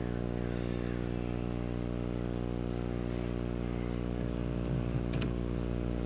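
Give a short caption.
A steady low hum with many even overtones, unchanging throughout, with a thin high whine above it.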